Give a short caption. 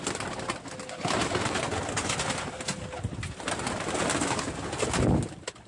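Ödemiş dolapçı pigeons flapping and clattering their wings as they take off and flutter around a small loft, with pigeons cooing.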